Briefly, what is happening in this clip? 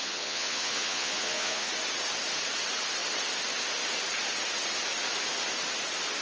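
Torrential rain pouring down in a loud, steady, dense rush during a flash-flood cloudburst.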